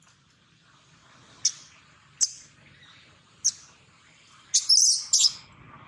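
Infant long-tailed macaque giving short, shrill distress squeals while its mother grabs and handles it: three single squeals about a second apart, then a louder burst of squeals about four and a half seconds in.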